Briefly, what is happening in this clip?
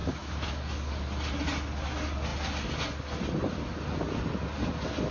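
A steady low engine drone under a wash of noise, with scattered knocks and clatter.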